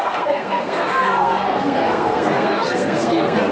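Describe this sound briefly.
Many voices shouting and talking over one another: rugby players calling out on the pitch, with spectators' chatter around them.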